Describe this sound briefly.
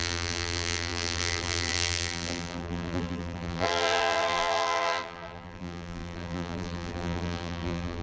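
Florida East Coast Railway freight train rolling past with a steady low rumble and wheel clatter.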